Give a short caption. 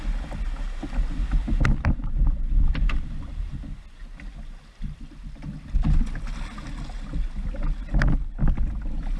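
Kayak hull grinding and knocking over a wet cobblestone boat ramp as it is hauled out of the water.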